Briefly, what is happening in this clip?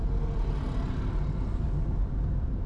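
Steady low rumble of a car driving through city traffic, engine and tyre noise.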